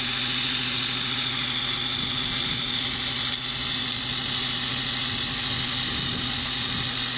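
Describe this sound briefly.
Ursus 914 tractor's four-cylinder diesel engine running steadily as it pulls a slurry tanker spreading liquid manure, with a steady hiss of slurry spraying from the tanker's rear.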